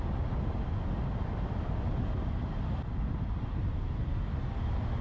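Steady wind buffeting the microphone together with the road noise of a moving car, a constant low rush with no other distinct sounds.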